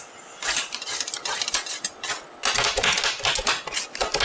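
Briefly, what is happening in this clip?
Two metal spatulas rapidly chopping and scraping a milk and chocolate-biscuit mixture on a steel cold plate, the mixing stage of rolled ice cream.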